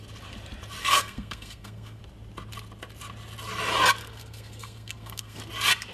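Blue masking tape being peeled off a carbon-fibre paddle blade: several short rasping rips, the longest about four seconds in, over a low steady hum.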